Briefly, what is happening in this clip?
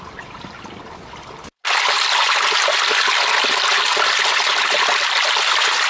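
A small stream trickling, with faint rustles in dry leaves.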